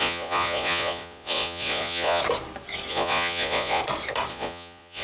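Small metal spoon stirring soft, fresh ricotta in a bowl: irregular wet scrapes and sharp clinks of the spoon against the bowl, with a short pause about four and a half seconds in.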